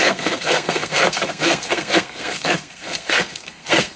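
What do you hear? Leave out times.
Hand saw cutting a log for firewood.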